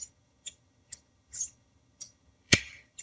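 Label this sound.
slider fidget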